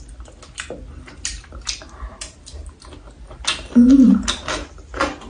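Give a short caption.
Close-up eating sounds: fried crab shell cracked and pulled apart by hand, with crunching and chewing as a run of sharp clicks.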